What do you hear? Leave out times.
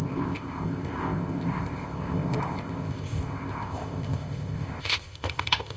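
Irregular clicks and knocks of plastic and metal parts being handled in an engine bay as the diesel fuel filter unit is unclipped and lifted off its bracket.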